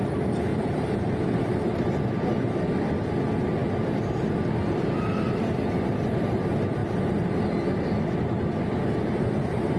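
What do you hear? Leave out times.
Steady cabin noise inside a British Airways Boeing 787 Dreamliner in flight: a constant low rush of airflow over the fuselage and the Rolls-Royce Trent 1000 engines, unchanging throughout.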